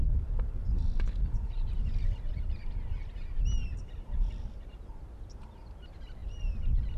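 Outdoor bush ambience: small birds chirping, with a few short whistled calls, over a low rumble that eases about five seconds in. There are a couple of sharp knocks in the first second or so.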